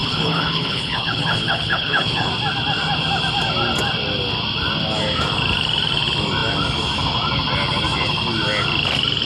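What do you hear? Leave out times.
Many small animal calls overlapping, chirps and short rapid trills, over a steady low hum.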